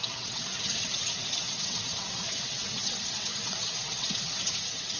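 Kitchen tap running steadily into a sink, the stream splashing over a whole yellow croaker as it is rinsed by hand and its belly cavity washed out.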